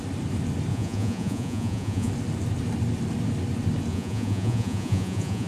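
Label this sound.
frying food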